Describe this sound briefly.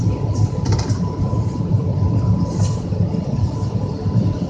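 Steady rumble of a CNR electric multiple unit rolling over the rails, heard from inside its driver's cab.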